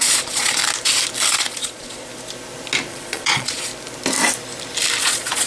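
Scissors cutting across a plastic mailing pouch with a dense crackle, then the plastic crinkling in several short bursts as the pouch is handled and pulled open.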